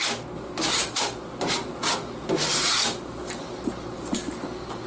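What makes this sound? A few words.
filler spreader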